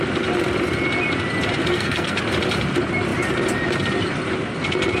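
Bus in motion heard from inside: a steady engine and road rumble with frequent rattling clicks from the body, and a few brief high squeaks.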